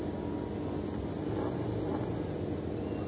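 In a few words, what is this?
motorcycle engine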